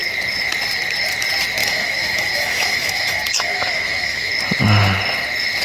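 Night crickets chirring steadily at two high pitches, with a single sharp click a little past halfway through.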